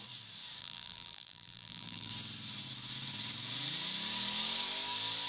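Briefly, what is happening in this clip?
Ducati Multistrada 1200's L-twin engine and exhaust under hard acceleration through the gears: the pitch climbs.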